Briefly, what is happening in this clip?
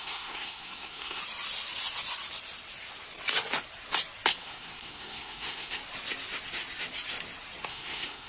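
Stones and dry bamboo being handled: scattered sharp knocks and cracks, with stretches of dry leaves rustling, over a steady high hiss.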